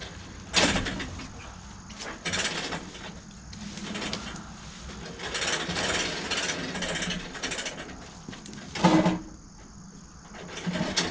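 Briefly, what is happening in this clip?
Irregular metal clanks and knocks as a farm fuel trailer's hose, nozzle and toolbox gear are handled.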